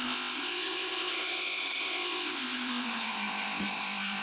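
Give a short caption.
Small two-stroke petrol engine of a large-scale RC Baja buggy running steadily.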